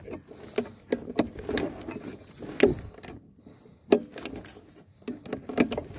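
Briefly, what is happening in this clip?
Hand tools clinking and knocking against metal in an irregular run of clicks and rattles: the old brake chamber on a trailer's disc-brake axle being worked loose.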